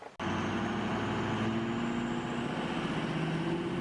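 Pickup truck under way, heard from inside the cab: a steady engine drone mixed with road noise, coming in abruptly about half a second in.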